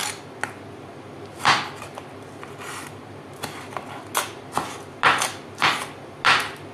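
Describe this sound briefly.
Knife chopping fruit on a wooden cutting board.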